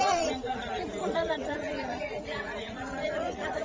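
Speech only: a loud voice speaking at the start, then quieter talking with background chatter.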